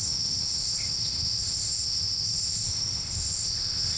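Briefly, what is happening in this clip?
Steady high-pitched insect chorus: one continuous trill with a faster pulsing trill above it, and a few faint short chirps now and then.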